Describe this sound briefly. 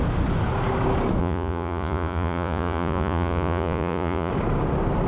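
Tow truck engine running steadily.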